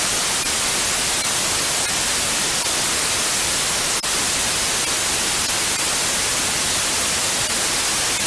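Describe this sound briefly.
Steady white noise: an even, unchanging hiss, brightest in the high treble.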